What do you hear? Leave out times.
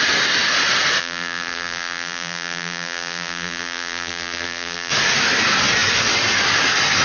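Model railway locomotive, a Drummond M7 tank engine model hauling a mixed freight, running on the layout: a steady whir of its electric motor and wheels on the track.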